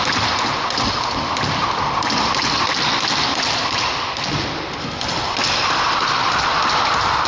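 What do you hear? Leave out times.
Jump rope slapping a hardwood floor and shoes landing, a steady run of light taps, jump after jump.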